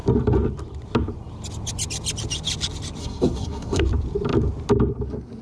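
Gear being handled on a plastic kayak deck: scattered knocks and clunks, and a run of rapid scratchy ticks about one and a half seconds in.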